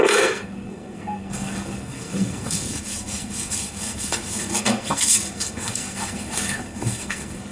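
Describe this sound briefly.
Kitchen cleaning: scattered knocks and clatters of objects being handled and set down on a stone countertop, with short rubbing sounds of wiping between them.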